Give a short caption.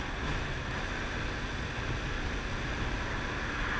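Yamaha FZ-07's 689 cc parallel-twin engine running steadily while riding, with air rushing past the microphone.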